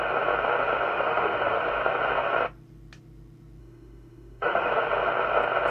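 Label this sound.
CB radio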